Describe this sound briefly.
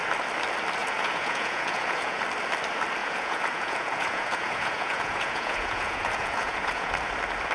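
Audience applauding.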